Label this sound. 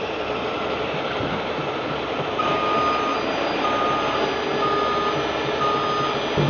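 backup alarm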